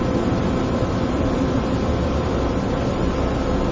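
Steady background hiss with a faint low hum, and no distinct events: room tone.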